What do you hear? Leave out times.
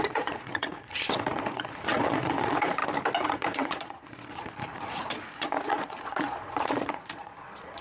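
Two Beyblade spinning tops whirring and clashing in a plastic battle stadium: a quick run of hard clicks and rattles as they collide and hit the bowl's wall.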